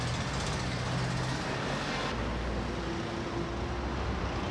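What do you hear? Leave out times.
Steady road traffic noise from a busy city street, vehicles running past, with two short sharp clicks.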